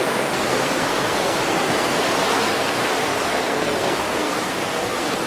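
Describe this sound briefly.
Steady rush of sea water churning along the side of a moving cruise ship, with wind, easing a little and building again a couple of times.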